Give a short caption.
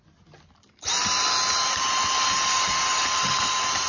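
Power drill running in four separate bursts, drilling holes and driving screws through a carpeted boat deck to mount a fender lock. Its whine rises and falls with the trigger in the shorter runs.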